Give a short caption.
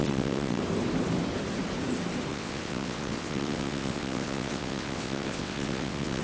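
Heavy rain falling steadily.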